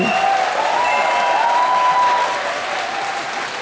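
A church audience applauding warmly and steadily, with a brief vocal exclamation at the very start. The clapping eases off over the last second or so.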